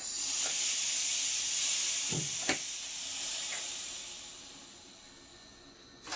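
Loud hiss of compressed air venting from a train's pneumatic system in the driver's cab. It starts with a few clicks and fades away over several seconds, with a double thump about two seconds in and a single click near the end.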